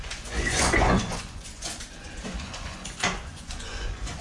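Old wooden sash window being worked loose from its frame by hand: a few wooden knocks and a short creak, the loudest about half a second in and another about three seconds in.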